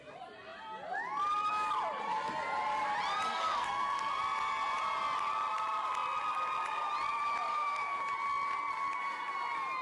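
Crowd cheering with many overlapping high-pitched shrieks and long held calls, swelling about half a second in and staying loud before cutting off suddenly at the end.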